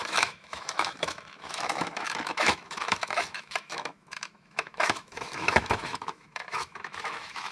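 Packaging crinkling and rustling as an item is unwrapped by hand, with irregular clicks, scrapes and tearing.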